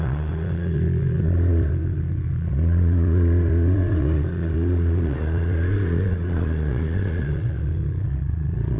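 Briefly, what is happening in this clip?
Small single-cylinder four-stroke pit bike engine being ridden, its pitch rising and falling again and again as the throttle is opened and closed.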